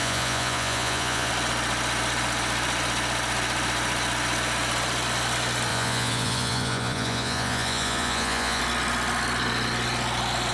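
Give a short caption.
Continental TMD27 diesel engine running steadily.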